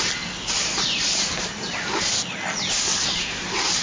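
A hand brush sweeping over a horse's coat in short, rough strokes, about two a second, with birds chirping in falling notes.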